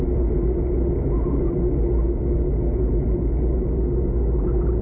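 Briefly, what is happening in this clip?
Steady rumble of wind over the microphone and tyre noise on asphalt from a road bike rolling along at speed.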